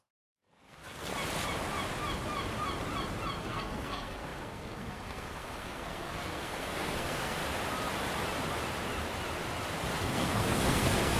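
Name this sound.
ocean waves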